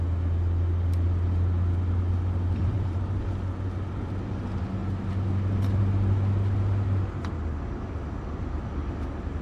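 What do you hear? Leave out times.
Volvo PV 544's four-cylinder engine and road noise heard inside the cabin while cruising at motorway speed.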